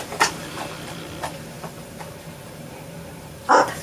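Cavalier King Charles Spaniel giving a single short, sharp bark near the end, after a few faint clicks.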